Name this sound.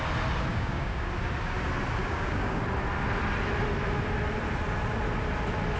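e-bike motor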